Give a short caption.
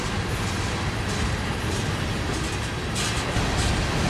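Freight train of covered hoppers and tank cars rolling past close by: a steady rumble of steel wheels on the rails.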